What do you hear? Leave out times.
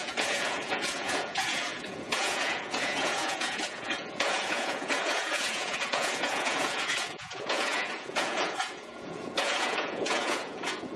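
Hopper-fed can crusher built on a flywheel rack-and-pinion log-splitter drive, running and crushing a whole load of aluminium cans: a continuous metallic clatter of cans being struck and flattened in quick, irregular succession.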